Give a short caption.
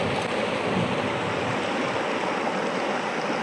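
Shallow mountain stream running over stones: a steady rush of water.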